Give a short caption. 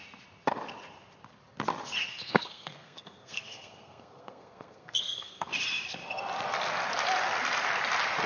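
A tennis rally on a hard court.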